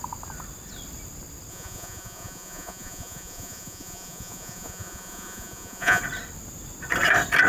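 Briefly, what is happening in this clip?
Zebra doves cooing.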